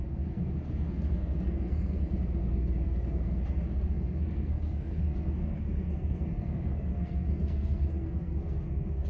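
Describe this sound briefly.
Passenger train running at speed, heard from inside the carriage: a steady low rumble of wheels on the track.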